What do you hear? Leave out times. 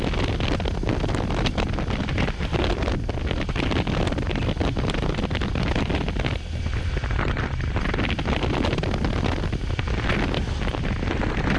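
Wind buffeting the microphone of a moving motorcycle: a loud, steady rush and low rumble that buries any engine sound.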